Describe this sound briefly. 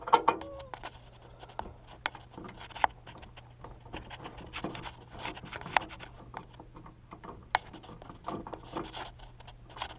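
Hands refitting a capacitor into its mount among the blower motor's wiring: irregular scraping, rubbing and clicking of metal parts and wires, over a steady low hum.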